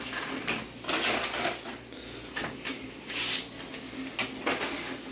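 Kitchen clatter: scattered knocks and clinks of pots and utensils being handled, with a few short hissing sounds.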